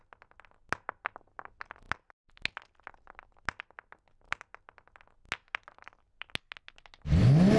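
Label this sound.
car engine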